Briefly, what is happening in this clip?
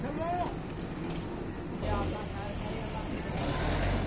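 Tractor diesel engine running steadily under load as it pulls a stalled road roller on a chain to tow-start it, with men shouting over it.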